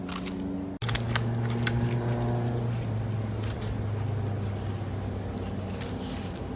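Shih Tzu puppy chewing dry leaves: scattered soft crackles and clicks of the brittle leaf in its mouth, over a steady low background hum.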